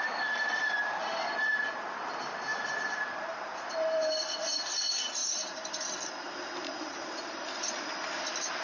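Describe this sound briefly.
A Flexity Outlook low-floor streetcar passes close on curved track.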